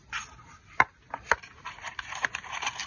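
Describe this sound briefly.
Paper and cardboard packaging being handled: a paper pen sleeve sliding and scraping out of a cardboard box, with rustling and a few light taps.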